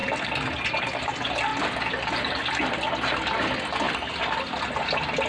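Wet clothes being scrubbed by hand against a wooden washboard in a basin of soapy water: steady wet rubbing and sloshing with small splashes.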